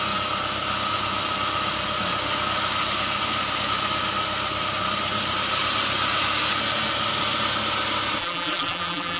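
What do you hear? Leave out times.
Band sawmill running steadily with a constant high whine, its blade sawing lengthwise through a bent log being slabbed into boards.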